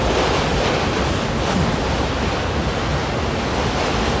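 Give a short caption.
Freight train of autorack cars rolling past.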